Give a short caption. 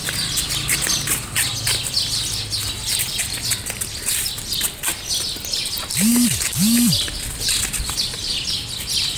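Birds chirping in a dense, continuous chorus of many short high chirps.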